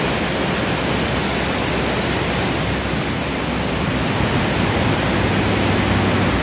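Steady outdoor background hiss with an insect chirping in quick, even high-pitched pulses, about four a second, pausing briefly about halfway through.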